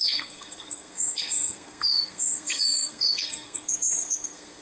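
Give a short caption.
Small songbirds calling in a forest.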